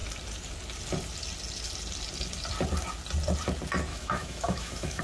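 Chopped onions and garlic sizzling in hot olive oil in a frying pan as they are stirred and browned, with a couple of sharp knocks about four seconds in.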